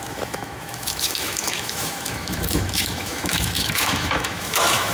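Dorm room door with a card-reader lever lock being opened: two sharp clicks of the lever handle and latch about four seconds in, with light handling knocks before them.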